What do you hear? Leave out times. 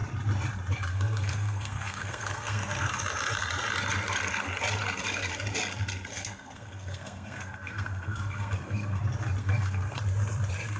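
Battery-powered toy train's small motor whirring as it runs laps around a plastic track, its wheels rattling on the rails.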